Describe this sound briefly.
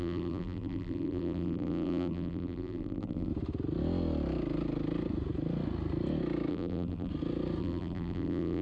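2018 Kawasaki KX450F's single-cylinder four-stroke engine running on a trail ride, its revs rising and falling constantly as the throttle is worked.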